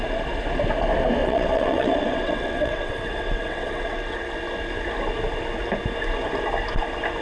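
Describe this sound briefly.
Swimming pool heard from underwater: a steady muffled hum with several held tones, soft swishes of water as swimmers move, and scattered short clicks and knocks.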